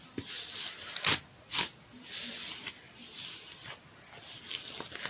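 Hairbrush strokes through long hair: faint scratchy swishes, repeated irregularly about once a second, with a few light ticks.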